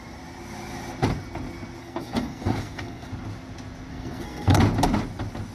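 Refuse truck's Terberg OmniDeks bin lift raising and tipping a wheelie bin, over the steady hum of the truck's engine and hydraulics. There are sharp knocks as the lift climbs, then a loud burst of banging about five seconds in as the tipped bin is emptied into the hopper.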